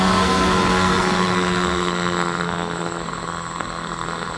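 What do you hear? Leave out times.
FX-79 flying wing's electric pusher motor and propeller running in flight at a steady pitch, with air rushing past the onboard camera.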